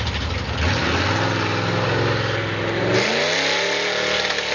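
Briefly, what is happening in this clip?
Ford short-bed mega mud truck's V8 on open headers revving hard as it plows through a mud pit.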